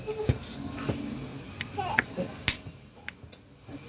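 Irregular sharp clicks and ticks of a metal pry tool against the edge of a phone's cracked screen as it is worked into the seam to lift the display, with one louder click a little under three seconds in. Brief voices sound in the background.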